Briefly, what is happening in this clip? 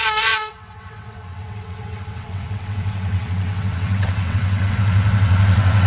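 Crickets chirping steadily over a low, distant diesel rumble.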